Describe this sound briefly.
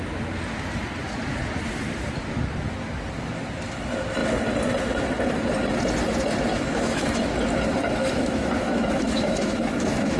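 City trams running on street rails: a low, steady rumble of steel wheels on track.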